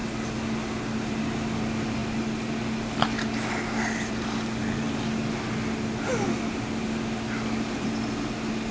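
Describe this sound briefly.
A steady low mechanical hum, with a few isolated sharp clicks.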